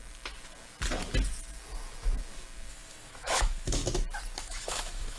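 A cardboard trading-card hobby box handled with gloved hands: scattered rustles and light knocks as it is picked up and turned, over a low rumble.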